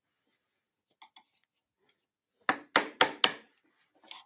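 Mallet striking the handle of a mortise chisel four times in quick succession, about a quarter second apart, chopping out the waste between drilled holes in a mortise. A couple of faint ticks come before the strikes and a few light knocks after them as the chisel is repositioned.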